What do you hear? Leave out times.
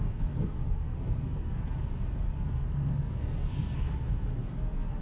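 Jaguar XF 2.7 V6 diesel heard from inside the cabin: a steady low engine hum that holds even throughout.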